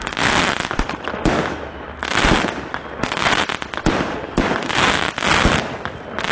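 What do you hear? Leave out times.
Consumer firework barrage cakes (Celtic Fireworks 6 Pack) firing.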